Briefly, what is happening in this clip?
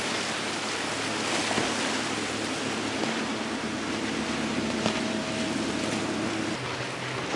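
Motorboat engines droning steadily as boats run past at speed, over the rush of waves and wake and wind on the microphone.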